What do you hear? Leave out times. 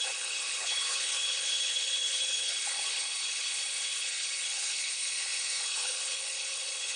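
A DeWalt 611 router, used as a CNC spindle, milling aluminium plate with an end mill: a steady high whine and cutting hiss.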